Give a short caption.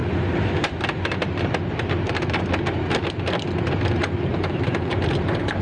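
Steady loud rumbling background noise, with frequent small metallic clicks and taps from a folding hex key set working the body-panel bolts of a motorcycle.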